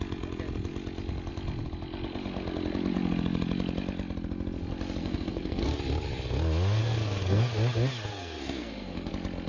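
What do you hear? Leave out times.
Two-stroke chainsaw cutting through a hardwood log.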